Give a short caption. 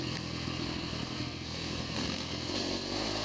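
Dirt-bike engine running under load on a rough trail, its pitch climbing and dropping again and again as the throttle opens and closes.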